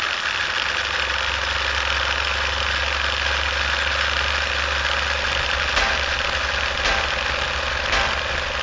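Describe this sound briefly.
Film projector running: a steady mechanical whirr and clatter.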